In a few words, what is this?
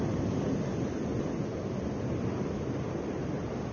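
ocean waves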